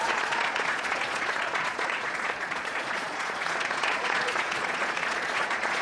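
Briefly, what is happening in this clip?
Audience applauding.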